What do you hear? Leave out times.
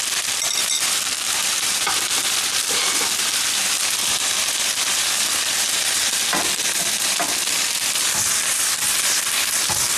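Pork browning in hot oil in a nonstick skillet: a steady sizzle, with stirring as garlic and red onion are added.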